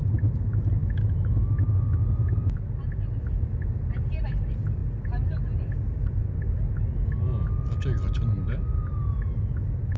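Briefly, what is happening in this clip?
Car cabin road noise while driving at speed: a loud, steady low rumble from tyres and engine, with faint regular ticking above it.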